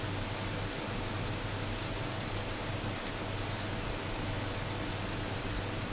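Steady electrical hum and hiss from the recording setup, with a few faint, short clicks of a computer mouse as a button is drawn on the form.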